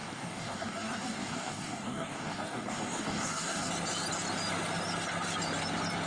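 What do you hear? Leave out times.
Diesel dump truck engine running as the truck works over loose soil.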